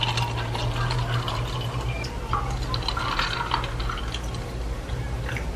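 Cold brew coffee poured in a thin stream from a bottle into a glass packed with ice cubes: liquid splashing and trickling over the ice with light crackles. The splashing thins out in the second half as the glass fills.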